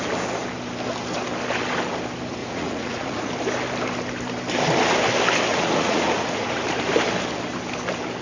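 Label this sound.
waves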